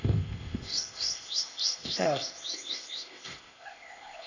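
A bird chirping: a quick run of about ten short, high chirps, each falling in pitch, over about two seconds. A low rumble comes before it, and a brief voiced sound from a man cuts in partway through.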